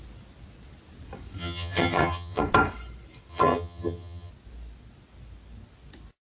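A run of sharp wooden knocks, about five, bunched together about two to four seconds in, with a softer one just after. Then the sound cuts out.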